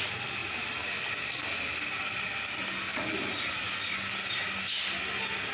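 Chicken samosas frying in oil in a karahi: a steady sizzle with scattered crackles and a few sharper pops, the loudest about four and a half seconds in.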